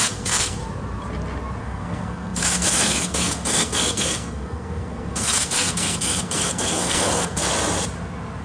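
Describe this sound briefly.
Airbrush spraying pearl white paint in bursts of hiss: many short trigger pulses.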